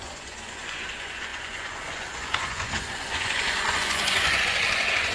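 HO-scale model locomotive running past on the layout track, its small electric motor and gears whirring, growing louder as it comes near and then fading, with two sharp clicks of the wheels on the track a little after two seconds in. The motor runs unlubricated, and the owners think it is a bit stiff.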